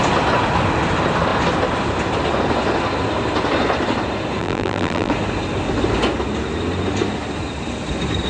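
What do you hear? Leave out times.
A long train rolling past on the main line and drawing away.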